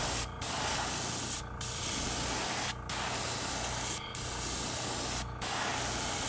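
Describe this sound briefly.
Airbrush spraying pearl silver paint onto a carved wooden fishing lure in short passes.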